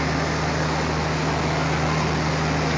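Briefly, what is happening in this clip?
ALCO diesel locomotive engine running steadily, a deep, even drone heard from on board as the locomotive creeps towards the coach to be coupled.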